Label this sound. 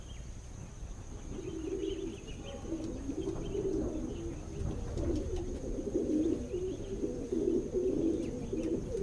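pigeon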